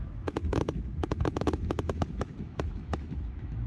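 Aerial fireworks shells bursting: a quick string of sharp bangs and pops, starting about half a second in and ending a little after three seconds, over a low rumble.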